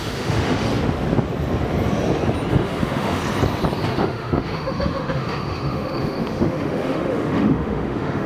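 Test Track ride vehicle running along its track through a dark indoor section: a steady rumble of wheels and track with scattered clatters, and a thin high tone in the middle.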